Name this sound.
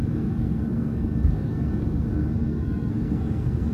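jet airliner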